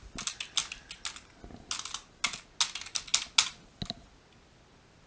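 Typing on a computer keyboard: a quick run of separate keystrokes that stops about four seconds in.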